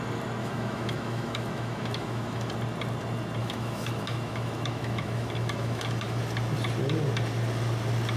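Irregular light clicks and taps of hands handling and fitting CPU cooler mounting hardware inside a computer case, over a steady low hum.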